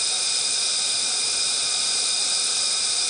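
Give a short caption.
Lockheed Martin F-35A Lightning II's Pratt & Whitney F135 turbofan running at ground idle: a steady jet whine with several high tones held over a rushing hiss.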